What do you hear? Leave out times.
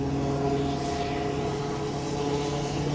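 Piasecki X-49A SpeedHawk compound helicopter flying past overhead: a steady drone of turbine engines, main rotor and ducted tail propeller.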